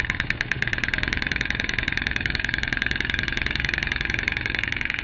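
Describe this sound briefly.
Stuart Models 10V single-cylinder vertical model steam engine running on compressed air: a steady, fast exhaust beat with a continuous hiss of air.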